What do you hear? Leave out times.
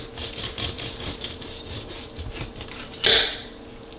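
Knife cutting into a walleye behind its head on a wooden cutting board.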